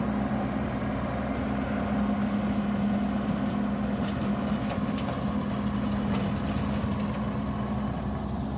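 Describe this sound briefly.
John Deere compact tractor's diesel engine running steadily as it works the ground with a rear-mounted rotary tiller.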